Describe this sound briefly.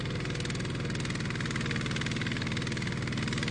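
Single-cylinder diesel engine of a two-wheel walking tractor running under load, its wheels clogged in mud as it strains to pull a trailer of rice sacks.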